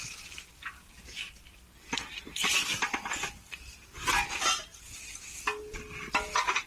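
Pool frame poles and their plastic T-joints clicking and knocking together as they are fitted, with rustling of the vinyl pool liner; one sharp knock a little past the middle is the loudest.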